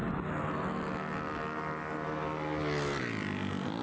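A road vehicle's engine running close by, with steady traffic noise beneath. About three seconds in its pitch drops as it goes past, then wavers.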